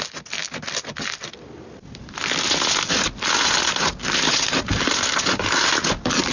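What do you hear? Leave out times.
Slime being squeezed and kneaded by hand in several short clips one after another, one of them a green slime studded with foam beads: dense crackling and popping.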